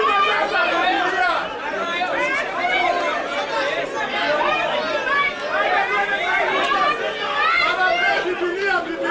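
Crowd of people chattering at once, many overlapping voices with no single speaker standing out.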